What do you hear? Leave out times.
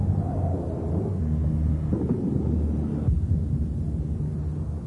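Distant weapons fire: a continuous low rumble with four dull thumps spread through it.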